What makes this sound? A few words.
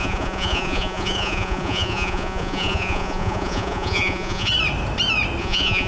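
hawk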